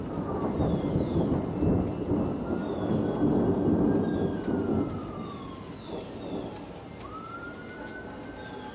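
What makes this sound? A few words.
thunder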